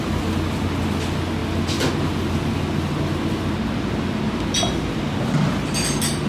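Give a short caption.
Kitchen hum with several light clinks and knocks of dishes and utensils.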